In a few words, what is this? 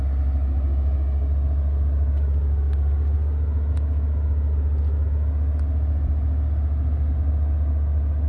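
excavator engine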